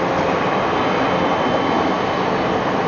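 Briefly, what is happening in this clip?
JR Kyushu 813 series electric train running at speed, heard from inside the driver's cab: a steady rumble of the train on the rails with a few held tones over it.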